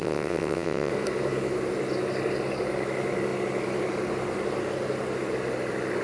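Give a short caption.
A CFR 060-EA electric locomotive hauling passenger coaches runs past at close range with a steady hum and rolling rumble.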